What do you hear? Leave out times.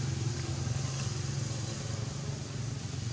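A motor engine running steadily with a low hum.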